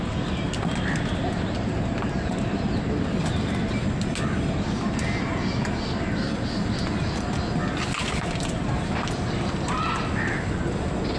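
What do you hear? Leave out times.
House crows feeding together at a plastic bowl: scattered short caws and calls, and sharp clicks of beaks pecking against the bowl.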